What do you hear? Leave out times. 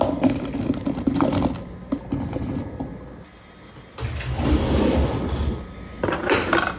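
Kitchen utensils working cake batter in a mixing bowl: scattered light clicks and knocks.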